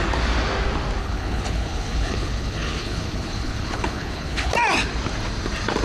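Tennis serve and rally: a ball is bounced before a serve, then a short cry with a pitch that rises and then falls comes about four and a half seconds in as the serve is struck, and a sharp racket-on-ball knock follows about a second later, over a steady low rumble.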